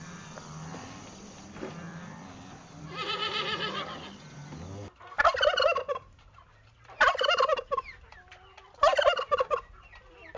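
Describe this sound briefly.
Male domestic turkey gobbling.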